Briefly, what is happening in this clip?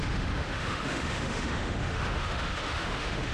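Wind buffeting an action camera's microphone during a fast ski descent, a dense rumbling rush, with ski edges scraping over packed snow.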